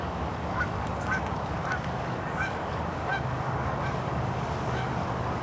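Distant birds giving short calls, one or two a second, over the steady low drone of a jet ski's engine running out on the river.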